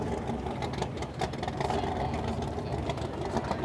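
A car engine idling with a steady rumble.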